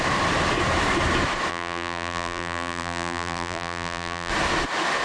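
Violent storm wind rushing over the vehicle and microphone: a loud, steady noise with a faint whistle over it. The low rumble drops away shortly before the end.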